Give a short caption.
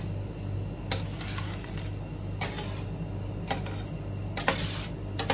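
Metal spatulas scraping and clinking on a stainless-steel rolled-ice-cream cold plate as the freezing cream mix is spread and scraped up, in many short strikes that come thickest in two busy spells. A steady low hum runs underneath.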